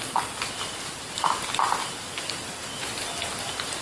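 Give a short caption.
A kitten eating wet cat food from a ceramic bowl: faint, irregular smacking and clicking of chewing and licking.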